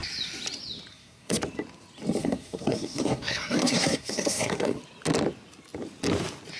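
Hard plastic knocks and scraping clatter as a fishing rod is handled in a plastic rod holder clamped to a canoe's gunwale. There are several sharp knocks, with scrapes and rattles between them through the middle.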